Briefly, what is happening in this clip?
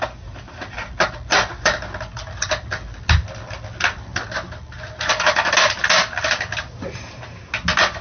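Hard plastic clicks and clacks from a Nerf blaster being handled and its attachments snapped on, irregular and sharp.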